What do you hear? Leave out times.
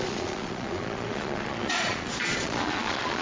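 Unpacking noise from a cardboard shipping carton: bubble wrap and plastic packing rustling and crinkling, with scattered knocks of the cardboard drone box against the carton.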